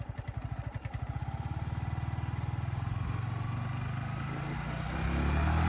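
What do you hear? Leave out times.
Yamaha MT-15's 155 cc single-cylinder engine pulling hard in first gear from a standstill. It begins with a low pulsing run.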